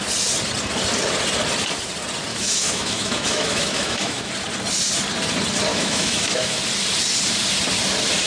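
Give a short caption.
Jar filling line with a screw feeder and volumetric cup filler running.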